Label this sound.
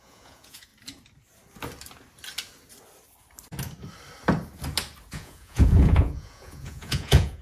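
power drill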